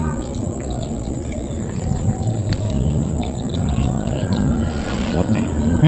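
Steady high-pitched insect drone, crickets, with faint low chatter under it; a short loud voice breaks in near the end.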